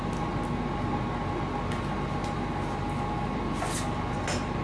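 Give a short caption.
Scattered clicks, taps and knocks of tools and parts being handled and set down on a workbench while a foam RC wing is worked on, over a steady background hum with a faint high whine.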